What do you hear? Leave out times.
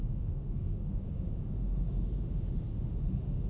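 Steady low rumble of a car's engine and road noise, heard from inside the cabin while creeping through heavy traffic, with the surrounding cars and motorcycles mixed in.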